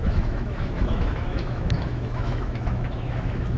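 Open-air ballpark ambience: faint, scattered voices of spectators over a steady low rumble, with a faint click about one and a half seconds in.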